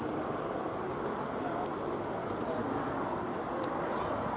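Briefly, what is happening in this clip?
Westland Wildcat helicopters flying at a distance: a steady rotor and turbine drone.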